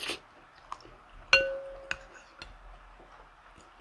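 White ceramic soup spoon clinking against a ceramic bowl during a meal: a few light clinks, each with a short ring, the sharpest about one and a half seconds in.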